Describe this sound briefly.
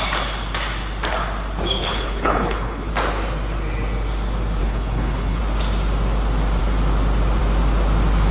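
Table tennis ball clicking on the table and off the bats in two spells of rapid hits, with a few short high squeaks among them, over a steady low hum.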